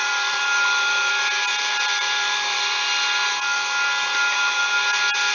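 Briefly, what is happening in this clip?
Planer thicknesser running on its jointer side, its motor and cutterhead giving a steady whine of several constant tones, while a sapele board is fed on edge along the fence over the cutterhead to plane its face edge square.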